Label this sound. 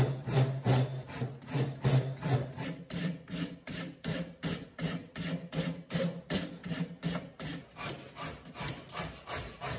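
wood rasp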